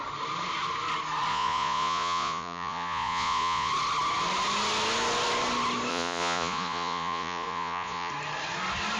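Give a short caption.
Rally-prepared Mitsubishi Lancer Evolution sliding through a cone slalom on tarmac. Its tyres squeal almost throughout.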